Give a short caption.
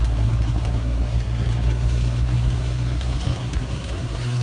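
Car cabin noise while driving on a wet highway in rain: a steady low engine and road drone with a hiss of rain and wet tyres.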